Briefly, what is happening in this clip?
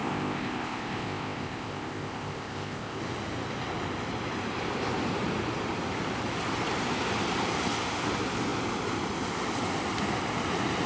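Steady wash of ocean surf on a beach, with some wind.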